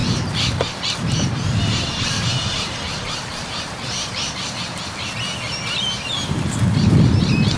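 Small birds chirping and twittering repeatedly, with a low rumble underneath that comes and goes, loudest near the end.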